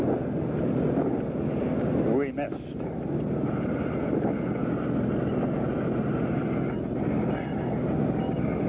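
Steady drone of a light aircraft's engine and airflow heard inside the cabin, with a few sharp clicks and dropouts near the end.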